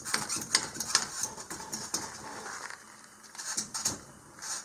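Steel boat-trailer winch stand, its mounting bolts loosened, clanking and rattling in quick sharp metallic knocks as it is worked by hand to slide it back along the trailer tongue.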